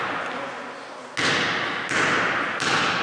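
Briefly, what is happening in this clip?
Basketball bouncing on a hardwood gym floor as a player dribbles at the free-throw line. About eight bounces come at uneven intervals, each a sharp thud that echoes through the large hall.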